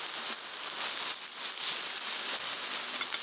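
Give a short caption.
Beef slices sizzling on a hot griddle pan over a portable butane stove: a steady frying hiss dotted with many small pops and crackles.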